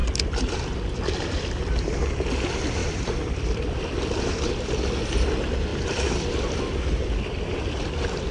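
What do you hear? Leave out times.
Wind buffeting the microphone over open sea: a steady low rumble with the wash of water, and a few faint clicks.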